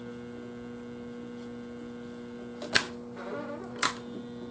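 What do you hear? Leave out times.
Steady electrical mains hum, with a scattering of short sharp clicks and taps from handling wires and capacitor leads in a tube radio chassis.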